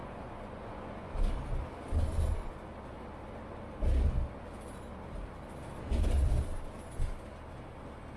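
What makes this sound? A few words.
bus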